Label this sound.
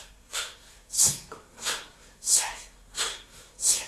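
breathing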